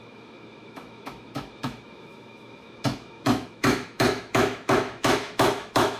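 Hammer striking the leather-covered seat of a saddle being built, as the seat strainer is hammered into place: four light taps, then about a second later nine much harder blows at roughly three a second.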